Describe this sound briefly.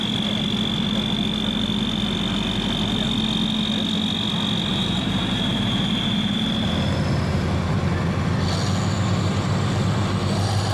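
John Deere 9520 four-wheel-drive tractor's diesel engine running as the tractor drives.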